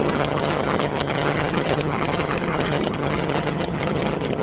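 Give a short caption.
Wind buffeting a camera microphone on a moving vehicle, a loud, steady rush with gusty crackles, over the low rumble of the vehicle travelling along the road.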